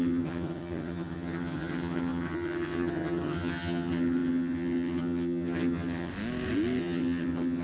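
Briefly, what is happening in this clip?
Motocross bike engine at racing speed, revving up and down again and again as the rider works the throttle and shifts gears, with other dirt bikes close by.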